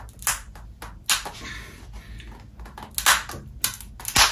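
A handful of scattered sharp clicks and knocks from hands gripping and straining a glued paulownia wood board bent over a knee, the loudest near the end.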